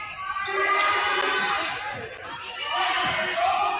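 A basketball dribbled on a hardwood gym floor, bouncing several times, with voices calling out across the hall.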